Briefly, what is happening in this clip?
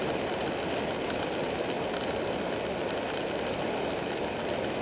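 Buell 1125R's 1125 cc V-twin running steadily at cruising speed, heard from on the moving bike together with wind and road noise. The sound stays even, with no revs or gear changes.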